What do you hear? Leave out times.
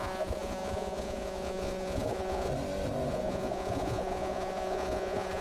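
Ford Mustang race car's V8 engine at race pace, heard onboard. Its pitch climbs through the gears, drops away under braking for corners, and jumps sharply on the downshifts.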